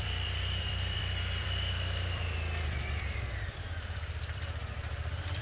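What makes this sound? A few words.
vehicle engine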